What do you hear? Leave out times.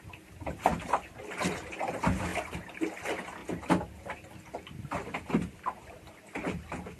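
Small boat afloat.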